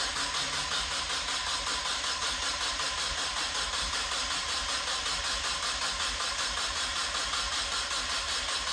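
Starter motor cranking a Mazda MX-5's newly fitted four-cylinder engine, a steady rapid pulsing that goes on without the engine catching. It does not fire because the injector loom is unplugged, so no fuel reaches the cylinders.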